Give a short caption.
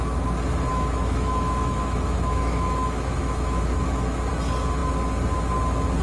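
DMG Mori Multisprint 36 CNC multi-spindle lathe running a machining cycle with coolant flowing.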